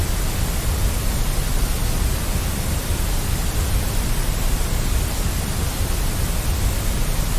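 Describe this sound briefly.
Steady white noise: an even, unchanging hiss with no breaks.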